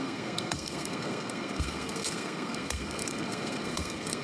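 Hatchet striking wood: three sharp chops spread over a few seconds, with a fainter knock between them.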